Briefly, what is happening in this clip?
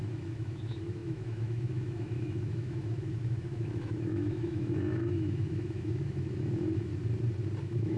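Motorcycle engine idling steadily with a low, even hum.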